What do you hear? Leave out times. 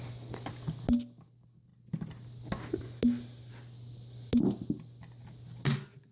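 Hard plastic clicks and knocks of a Dyson DC25 upright vacuum's clear bin and cyclone assembly being handled and taken apart, with the machine switched off. There are a handful of separate sharp knocks, spread through.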